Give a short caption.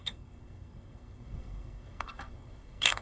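Scattered light clicks and taps from handling black plastic eyeshadow compacts and knocking crumbled pressed eyeshadow out into a glass dish.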